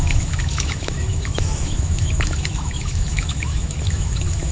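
Outdoor water ambience: a steady low rumble with many scattered light ticks and small water sounds, over a continuous high-pitched buzz.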